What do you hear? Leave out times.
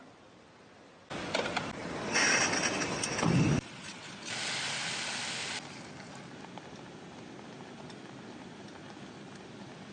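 Wild blueberries being handled.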